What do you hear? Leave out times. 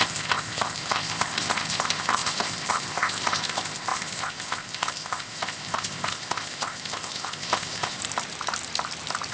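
Falling water, rain-like, pattering densely on leaves, soil, pots and shade netting.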